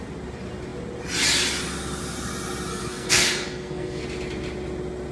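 Hankyu 3000 series electric train pulling to a stop at a platform. Two bursts of compressed-air hiss come from its pneumatic equipment, a longer one about a second in and a shorter, sharper one about two seconds later, over a steady hum.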